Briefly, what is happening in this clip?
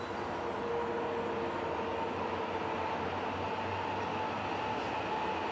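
Metro-North M8 electric multiple-unit train approaching and entering the station: a steady rumble of wheels on rail.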